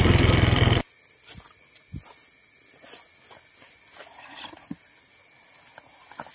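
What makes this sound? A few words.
crickets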